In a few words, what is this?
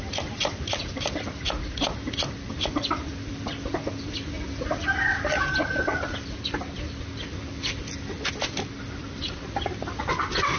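knife chopping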